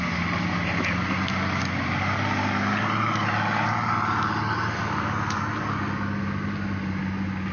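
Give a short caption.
4x4 SUV engine working under load as it climbs a steep, rocky off-road track, its pitch rising and falling with the throttle.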